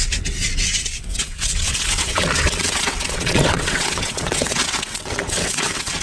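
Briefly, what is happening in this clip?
Blocks of gym chalk crunching and crumbling as they are crushed by hand, a dense run of crackles. Later the loose chalk powder is pressed and rubbed under the palms.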